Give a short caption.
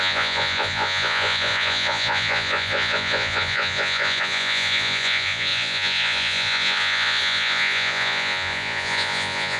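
Sliced potato and sausage sizzling steadily in a frying pan over a portable butane canister stove.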